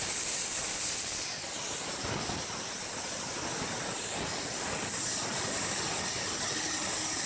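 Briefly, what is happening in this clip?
CNC plasma cutting torch cutting metal plate.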